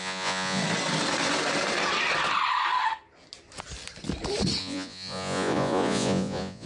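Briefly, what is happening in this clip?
Battery-powered toy police car running.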